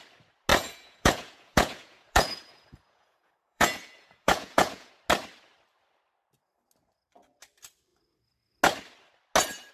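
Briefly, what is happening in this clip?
Rapid strings of gunshots, fired in bursts of two to five with pauses between them. Steel targets ring with a high, steady tone after some hits.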